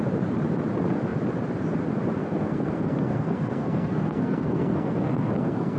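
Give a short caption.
Ocean surf: waves breaking and foamy wash running up a pebbly beach in a steady rush, with wind rumbling on the microphone.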